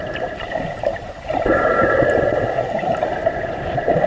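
Underwater sound picked up by a snorkeller's camera: water moving and gurgling around it, with a steady hum underneath that grows louder about one and a half seconds in.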